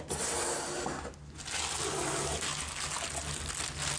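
Packaging being handled by hand: plastic wrap and cardboard rustling and rubbing as a wrapped watch box is lifted out of its outer box. The rustle dips briefly about one and a half seconds in.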